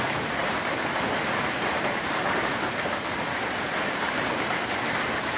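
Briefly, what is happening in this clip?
Hailstorm: heavy rain mixed with hailstones pelting down onto corrugated tin sheeting and the ground, a steady, dense rush of hits.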